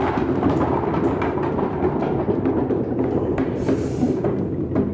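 A mass of small rubber super balls bouncing and clattering together on a wooden hallway floor and walls, a dense, continuous rattle of many quick knocks.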